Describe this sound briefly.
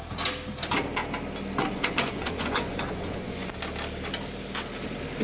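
Bull backhoe loader's diesel engine running steadily under load while the backhoe digs, with scattered knocks and scrapes as the bucket works through stony soil.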